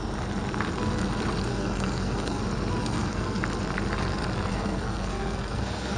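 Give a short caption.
Flour-coated fish pieces sizzling steadily in butter in a frying pan, with a few light clicks scattered through.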